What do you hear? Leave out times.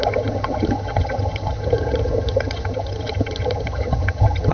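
Muffled underwater water noise heard through a submerged camera's housing: a steady swirling wash with scattered faint clicks.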